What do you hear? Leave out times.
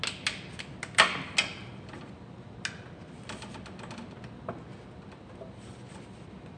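Thin aluminum fascia sheet being worked by hand along a scored line to break off the old hem: sharp, irregular clicks and snaps in small clusters as the metal is flexed.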